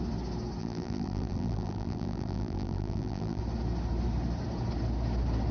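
JR West 221 series electric train pulling away from a station platform: a steady low hum and rumble from its motors and wheels that grows louder toward the end as the train gathers speed.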